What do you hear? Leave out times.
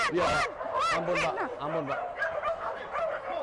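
A large pack of dogs barking, yipping and whining at once.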